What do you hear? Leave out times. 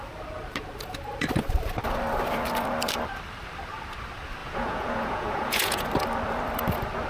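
Workbench handling noise: scattered light clicks and taps as a bare circuit board and tweezers are picked up and set down on the bench mat, with a soft rustle later on.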